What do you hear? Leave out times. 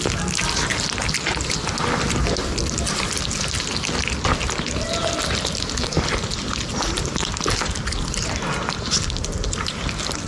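Cat and kittens chewing and licking wet cat food off a plate close by: a steady, irregular run of small wet smacks and clicks.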